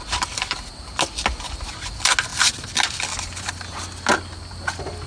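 Packaging for small replacement parts being opened by hand: a string of sharp crinkles and clicks, the loudest a little past two and a half seconds in.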